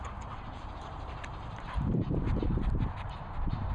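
A small dog panting hard close to the microphone, a loud run of quick breaths about halfway through and a shorter one near the end, over a low rumble of wind on the microphone.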